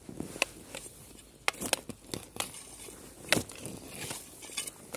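Folding spade working forest ground: scattered sharp chops and scrapes of the blade in soil, with rustling and tearing of grass and leaf litter pulled up by hand.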